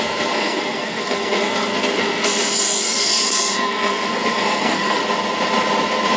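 A knife blade pressed against the rim of a spinning finishing wheel, giving a harsh high hiss for about a second and a half starting about two seconds in. Under it the wheel and its shaft run with a steady hum and whine.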